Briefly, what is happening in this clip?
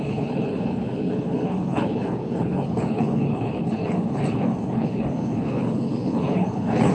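Hand-held electric hot-air blower, of the hair dryer or heat gun kind, running steadily: a loud, even rush of air over a motor hum with a thin high whine.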